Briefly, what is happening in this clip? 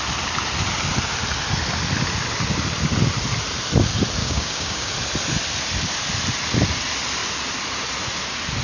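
Fountain jets spraying and splashing into a basin, a steady rushing hiss, with irregular low rumbles of wind buffeting the phone's microphone.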